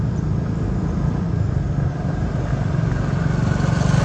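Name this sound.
vehicle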